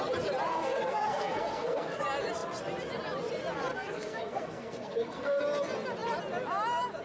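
Crowd chatter: many people talking over one another at once, with a few single voices standing out near the end.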